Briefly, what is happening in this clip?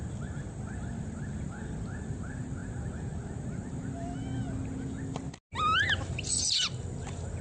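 Baby monkeys calling.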